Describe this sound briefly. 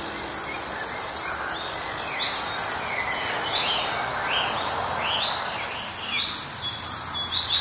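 Several woodland songbirds singing at once, a mix of fast trills and repeated high chirps overlapping throughout. A faint hum of distant road traffic runs underneath.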